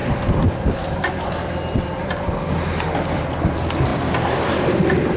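A boat engine's steady hum under wind buffeting the microphone and the wash of the sea, with a few sharp knocks of handling.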